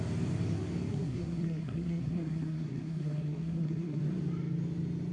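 An engine idling steadily, a low even sound with no revving.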